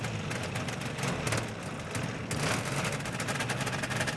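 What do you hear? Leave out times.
Small air-cooled engine of a homemade ultralight airplane running with its propeller turning.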